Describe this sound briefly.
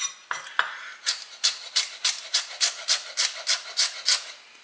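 Chef's knife dicing carrot on a wooden cutting board.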